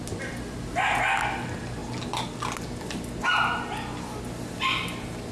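A dog barking in short, separate barks, three or four times over a few seconds, with a few light sharp clicks between them.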